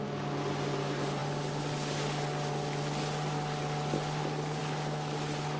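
Motorboat engine running under way, a steady drone over the rush of water and wind.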